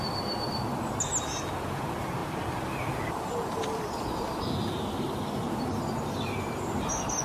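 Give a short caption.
Many small birds chirping, with short, quick calls scattered throughout over a steady background hiss of outdoor ambience.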